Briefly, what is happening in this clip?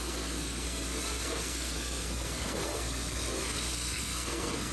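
Self-service car-wash pressure washer: the high-pressure pump running with a steady hum while the water jet hisses against the car's bodywork.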